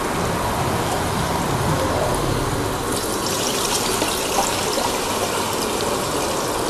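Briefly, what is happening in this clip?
Water sloshing and trickling as basmati rice is rinsed by hand in a steel bowl and the cloudy rinse water is poured off.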